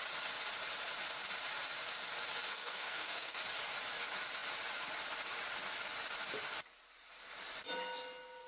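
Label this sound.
frying food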